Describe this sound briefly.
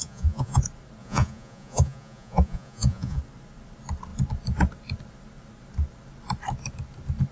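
Computer keyboard being typed on: irregular key clicks, some coming in short quick runs with pauses between.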